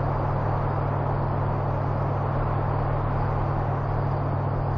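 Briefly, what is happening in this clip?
Steady low hum under an even hiss of background noise, with no speech.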